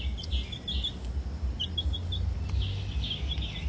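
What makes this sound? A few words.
bird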